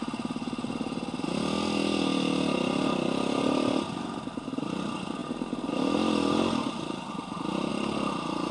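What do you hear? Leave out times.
Husqvarna dirt bike engine running under the rider.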